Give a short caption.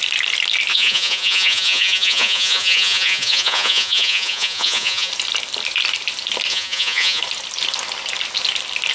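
Meat pirozhki frying in hot oil in a pan, with a dense sizzle and crackle of spattering oil.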